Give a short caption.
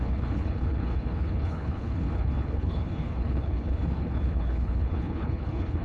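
Diesel engines of cargo-handling vehicles running steadily.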